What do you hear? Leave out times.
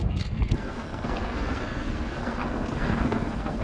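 Radon Jab enduro mountain bike descending a dirt trail, heard from a camera mounted on the rider or bike: wind rushing over the microphone, tyres rolling over gravelly dirt and the bike rattling over bumps.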